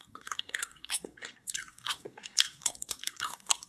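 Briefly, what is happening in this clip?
Close-miked gum chewing.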